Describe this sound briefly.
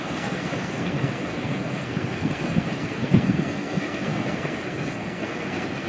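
Freight train of tank cars rolling past at a steady speed.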